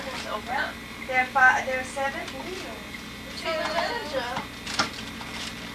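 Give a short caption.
Indistinct chatter of children and adults talking, with a few short, sharp clicks or knocks among the voices.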